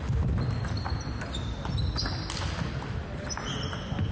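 Table tennis rally: the celluloid-type plastic ball clicks sharply off the bats and the table at an irregular pace, about every half second to a second, with short high squeaks from shoes on the sports-hall floor.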